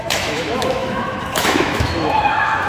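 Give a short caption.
Badminton rackets striking a shuttlecock during doubles rallies: sharp hits at irregular intervals.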